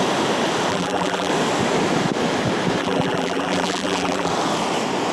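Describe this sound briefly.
Small waves washing steadily onto a sandy beach, an even rush of surf with a little wind.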